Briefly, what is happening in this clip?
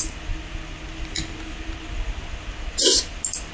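Computer mouse clicking.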